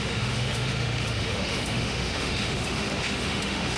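A motor vehicle's engine running steadily, with two short sharp clicks near the end.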